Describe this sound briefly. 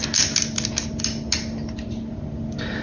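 Small parts of an SSP18 airsoft pistol being worked by hand, giving small sharp clicks.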